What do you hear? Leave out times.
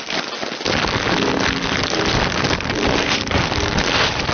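Plastic zip-top bag crinkling as it is handled and sealed.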